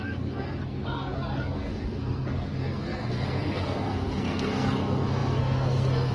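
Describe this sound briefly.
A motorboat engine drones steadily on the water while a speedboat tows an inflatable ride tube.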